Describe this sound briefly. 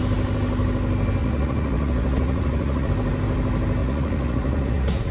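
Single-engine light aircraft's piston engine and propeller running steadily, a continuous drone heard inside the cockpit.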